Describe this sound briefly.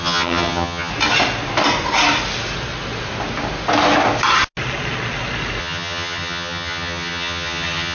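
A spoon stirring fried paneer cubes into thick Manchurian sauce in a pan over a gas flame: the spoon scrapes and knocks against the pan over a steady sizzle.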